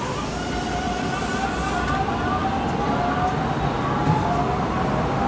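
Siemens P2000 light rail car beside a station platform, its electrical equipment giving a steady whine of several tones that drift slowly in pitch over a low rumble.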